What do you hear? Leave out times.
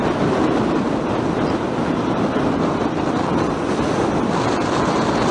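Yamaha XT600E's single-cylinder engine running steadily at road speed, mixed with wind rush on the microphone.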